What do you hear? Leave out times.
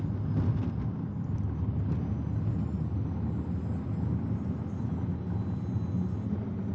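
Steady low road-and-engine rumble heard from inside a moving car's cabin.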